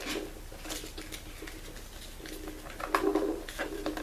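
Paper being folded and creased by hand on a tabletop: faint, scattered crinkles and light taps. A faint steady low hum runs underneath, and there is a brief, slightly louder low hum about three seconds in.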